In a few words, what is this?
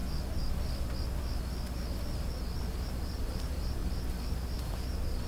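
cricket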